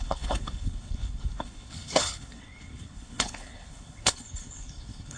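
A few sparse, sharp clicks and light knocks as a metal kettle and teapot are handled on a small wood fire, the two loudest about two and four seconds in.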